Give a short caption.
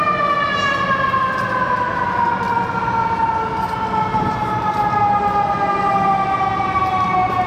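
Fire engine's mechanical siren winding down in one long, slow falling wail.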